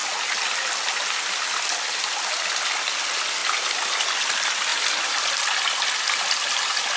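Running water trickling and splashing steadily.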